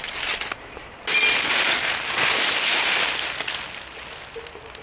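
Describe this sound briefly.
Crunching and rustling handling noises.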